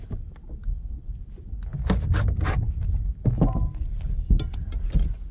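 Knocks and clatters of gear being handled on a fiberglass bass boat's deck, several sharp ones from about one and a half to four and a half seconds in, over a steady low rumble of wind on the microphone.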